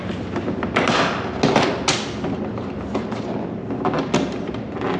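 Light taps and knocks of hands working on a bolt-on rear trunk spoiler while its screws are started by hand: a handful of short clicks and knocks spread over a few seconds.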